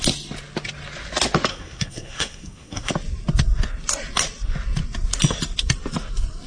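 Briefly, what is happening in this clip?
A farrier's cutting tool snipping into the horn of a Shire horse's hind hoof during a trim.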